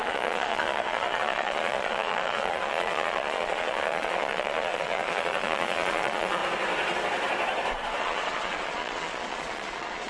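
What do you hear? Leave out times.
Large-scale model freight cars rolling past on track laid on a metal shelf layout.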